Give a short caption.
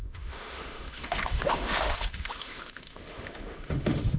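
Open-water kayak sounds: wind rumbling on the microphone and water lapping at the kayak hull, with a few short knocks and rustles.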